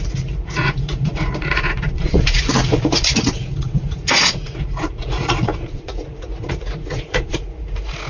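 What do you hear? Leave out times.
Plastic mounting brackets being handled and fitted onto a plastic washing machine outlet box: scattered light clicks, taps and rattles.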